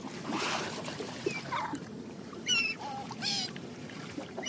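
Gulls calling in short, high squawks, several times over, above the steady low rumble of the boat and the water.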